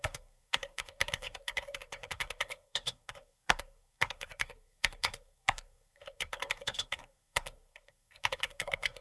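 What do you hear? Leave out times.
Typing on a computer keyboard.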